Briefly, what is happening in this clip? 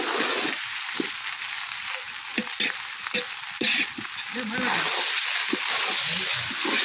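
A steel spoon stirring and scraping boiled rice in a metal pot over a wood fire, with irregular clinks of spoon against pot over a steady sizzling hiss.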